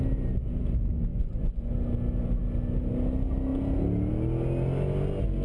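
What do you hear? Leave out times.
2007 Corvette Z51's 6.0-litre LS2 V8 heard from inside the cabin, pulling hard and backing off over and over so that its note rises and falls again and again, with occasional tyre squeal as the car is thrown through the cones.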